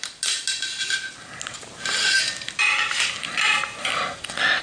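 Steel brake cable being pulled through its cable housing and the metal V-brake noodle: a run of faint scrapes and light metallic rubs in short, irregular strokes.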